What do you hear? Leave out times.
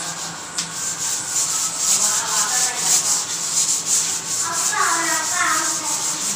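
Cloth duster wiped back and forth across a chalkboard, a run of quick, even rubbing strokes erasing chalk.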